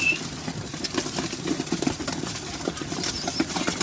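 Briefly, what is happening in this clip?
Tippler pigeons cooing steadily in a loft.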